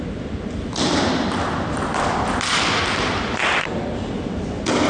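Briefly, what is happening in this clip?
Table tennis ball struck back and forth by bats and bouncing on the table in a rally: a string of sharp, irregularly spaced hits, each trailing off in the echo of a large sports hall.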